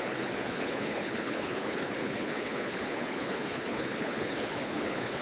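Shallow river flowing over stones: a steady rushing and babbling of water.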